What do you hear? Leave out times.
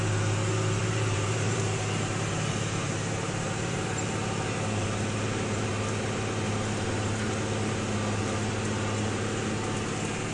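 New Holland TG285 tractor's diesel engine running steadily under load while pulling a four-furrow plough, heard from inside the cab as a loud, even drone with a strong low hum.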